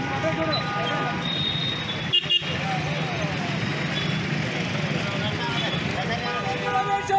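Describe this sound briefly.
Busy street noise: motor traffic with vehicle horns honking, mixed with a crowd's indistinct voices.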